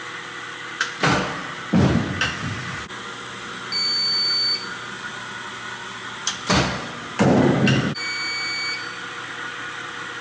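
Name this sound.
pitching machine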